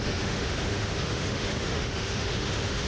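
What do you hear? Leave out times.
Motorcycle engine held at a steady high rev at about 160 km/h, a constant drone under heavy wind rush on the microphone.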